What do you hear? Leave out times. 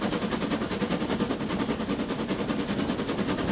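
Narrow-gauge steam locomotive 99 4801-9 heard right at its smokebox front while running, its exhaust beats and running gear making a fast, even chatter with wind noise.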